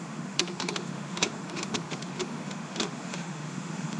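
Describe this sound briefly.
Socket ratchet clicking as it tightens the clamp-ring bolt of a wet-niche pool light with a 7/16 socket, cinching the ring down to press the seal in. A few scattered clicks come first.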